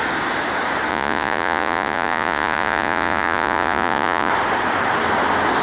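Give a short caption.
Steady outdoor background rush of wind and distant traffic or surf, slowly getting a little louder.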